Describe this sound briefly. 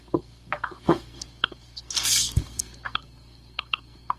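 Soft, irregular clicking of computer keyboard keys and a mouse.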